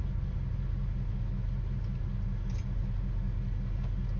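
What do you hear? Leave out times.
A 1998 Damon Intruder motorhome under way, heard from inside the cab: a steady, loud low rumble of engine and road noise.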